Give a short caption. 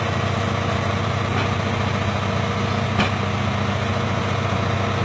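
Steady low background hum.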